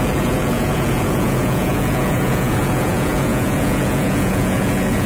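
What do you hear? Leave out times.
Diesel engine of a Sonalika tractor running under load as it drives a Panesar TMC 800 tractor-mounted mini combine harvester cutting and threshing wheat: a loud, steady drone.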